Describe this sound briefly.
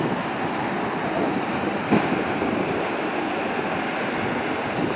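Steady rush of lake water spilling over the dyke's concrete spillway, mixed with wind on the microphone and a few small handling clicks.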